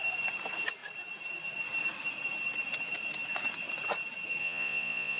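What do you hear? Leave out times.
Cicadas droning in one steady high-pitched whine, with a few faint, brief chirps and clicks over it.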